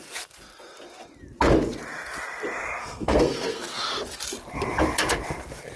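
Heavy steel door of an old car banging shut twice, about a second and a half apart, with metal scraping and rattling around the bangs.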